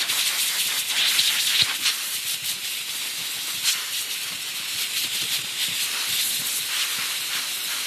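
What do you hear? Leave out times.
Compressed-air blow gun blasting a steady hiss of air at the plastic fuel tank's inlet opening, clearing out trimming debris.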